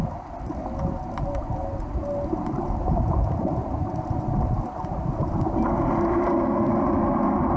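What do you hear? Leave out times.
Underwater ambience picked up by a submerged camera: a muffled low rumble of moving water with scattered faint clicks.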